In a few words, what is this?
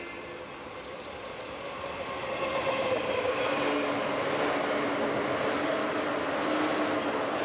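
train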